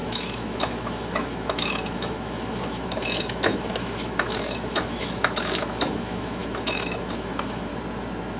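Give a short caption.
Socket ratchet wrench clicking in short, irregular bursts on a riding mower's small engine, over a steady low hum.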